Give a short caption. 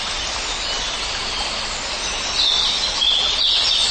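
Songbirds chirping and trilling in short, high calls that come in clusters, over a steady background rush of a distant waterfall.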